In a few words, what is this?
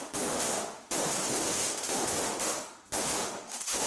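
fireworks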